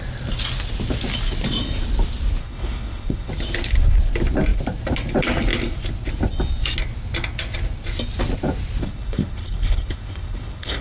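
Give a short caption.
Socket ratchet wrench clicking as a pulley bolt on the mower deck is tightened back down.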